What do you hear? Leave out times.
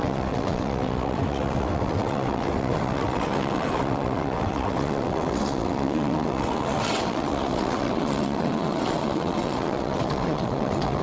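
MBTA Red Line subway car running along the track, heard from inside the car: a steady loud rumble of wheels on rail with scattered sharp clicks as the wheels pass over rail joints.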